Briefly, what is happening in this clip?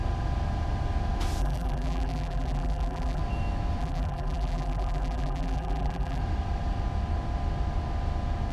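City transit bus heard from inside the passenger cabin while driving: a steady low engine and road rumble with a steady whine held throughout.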